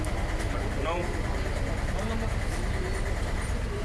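A steady low rumble, like a vehicle engine running nearby, under brief snatches of voices, one short utterance about a second in.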